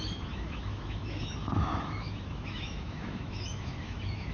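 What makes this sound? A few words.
bird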